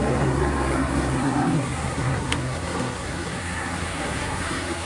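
Mitsubishi pickup truck's engine running under load on a steep hairpin climb, loudest as it passes close and then fading as it drives away. A short click about two and a half seconds in.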